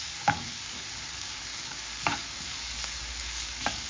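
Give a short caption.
Chopped onions sizzling in a granite-coated Tefal frying pan while a steel ladle stirs them.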